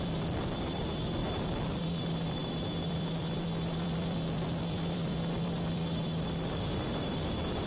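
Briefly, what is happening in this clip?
Loud wind rushing over the microphone of a phone strapped to a flying RC glider, with a steady low hum and a thin high whine that hold through the flight; the hum drops out briefly a few times.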